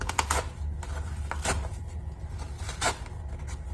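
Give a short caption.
Glued-on foam pre-filter being peeled off a pleated paper drop-in air filter.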